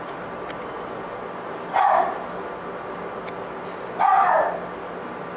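A dog barking twice, about two seconds apart, each bark short.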